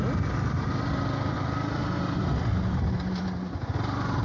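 Yamaha R15 single-cylinder motorcycle engine running while riding, a steady engine drone that eases off briefly about three and a half seconds in and then picks up again.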